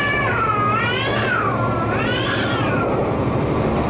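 Diesel railcar running along the track, a steady rumble heard from inside the carriage. Over it a high, wavering tone swoops up and down in phrases of about a second and a half.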